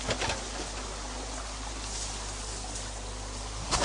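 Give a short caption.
Muddy water rushing through a fresh breach in a beaver dam, over the steady low running of an excavator's engine.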